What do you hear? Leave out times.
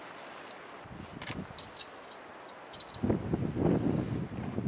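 Leaves rustling in the wind, with a few light clicks and two short faint high chirps.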